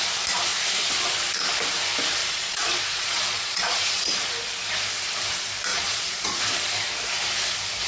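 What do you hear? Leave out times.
Mutton pieces sizzling in hot oil in a metal pot as they are stirred with a metal ladle.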